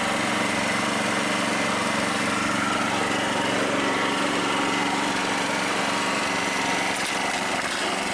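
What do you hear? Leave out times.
Yamaha EF2800i inverter generator running under load from a circular saw.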